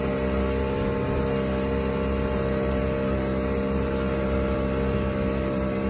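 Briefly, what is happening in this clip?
Speedboat's outboard motor running steadily at speed while towing a banana boat, over the rush of the churning wake.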